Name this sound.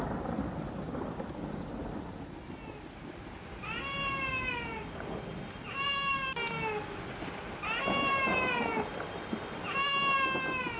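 baby cry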